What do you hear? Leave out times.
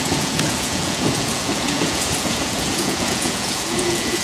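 Steady rain falling.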